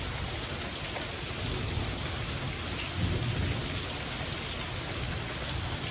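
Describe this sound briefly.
Heavy rain falling steadily on a porch roof. Thunder rumbles low underneath.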